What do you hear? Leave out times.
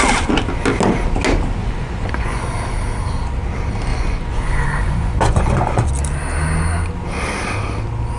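Cordless drill driver spinning an RCBS three-way cutter in a Hornady case trimmer, trimming, chamfering and deburring a brass rifle case to length. A brief spin comes first.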